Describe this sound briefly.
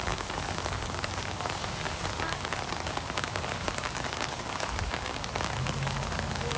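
Steady rain falling, with many small drop ticks close by.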